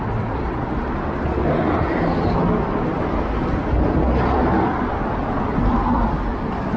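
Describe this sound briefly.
Street noise picked up from a moving fat bike.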